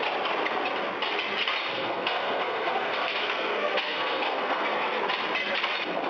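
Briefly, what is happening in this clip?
Replica Newcomen atmospheric steam pumping engine running, its self-acting valve gear a continuous clanking cacophony of metal knocks and clinks.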